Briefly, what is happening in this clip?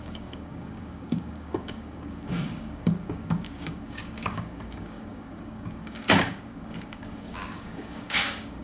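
Scattered small clicks and taps of a pry tool against the thin metal shield bracket inside an iPod touch as it is worked loose.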